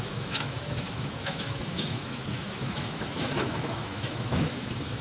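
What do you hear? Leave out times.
Brake shoe hardware being fitted with pliers onto a Toyota Land Cruiser's rear backing plate: scattered sharp metal clicks and clinks of the pliers, springs and shoe, over a steady hiss.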